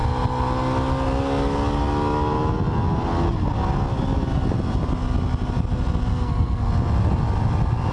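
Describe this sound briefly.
Ducati 848's 90-degree L-twin engine at speed, heard from onboard under heavy wind rush.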